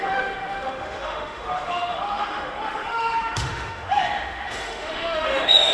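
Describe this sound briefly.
Players' voices calling on an indoor walking football pitch.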